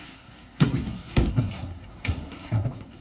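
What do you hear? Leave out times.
A few knocks and bumps from things being handled.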